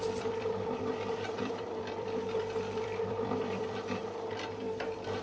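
A small motor whines steadily, with light scraping and rubbing over it and a few clicks.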